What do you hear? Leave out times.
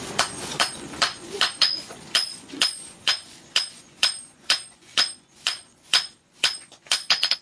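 Hand hammer forging a red-hot steel knife blade on a steel anvil block.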